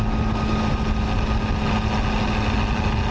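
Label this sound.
racing car engine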